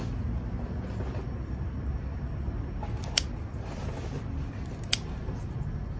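Two sharp snips of scissors cutting thyme stems, about a second and a half apart, over a steady low background rumble.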